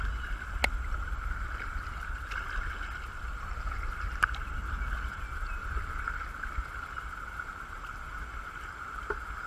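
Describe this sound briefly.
Steady rush of river current flowing around a kayak drifting toward a riffle, over a low rumble.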